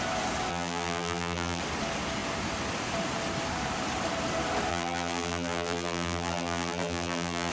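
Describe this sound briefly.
Spring water running steadily from pipe spouts into a rocky basin.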